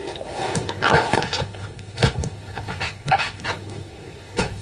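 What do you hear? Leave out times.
Hands handling card pieces and clear acrylic stamping blocks on a craft desk: scattered light taps, clicks and paper rustles.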